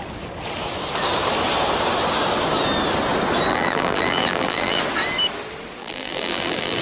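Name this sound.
ocean waves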